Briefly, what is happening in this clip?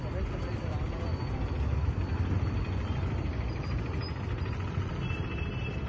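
Street traffic: engines of cars and motor scooters running and passing, with voices in the background.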